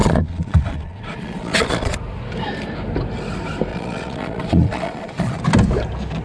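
Several sharp knocks and bumps on a small boat as the angler moves about the deck while landing a hooked trout, over a low steady rumble.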